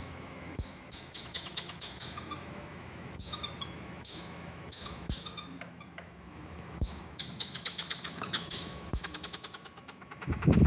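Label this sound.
marmoset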